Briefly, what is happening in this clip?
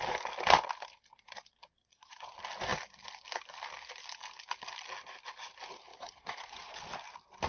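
A flat mailer package being torn and crinkled open by hand, in crackly stretches with short pauses.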